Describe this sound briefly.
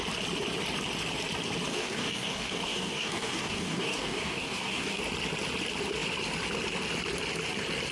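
Water trickling steadily in a roadside irrigation ditch, an even, unbroken sound.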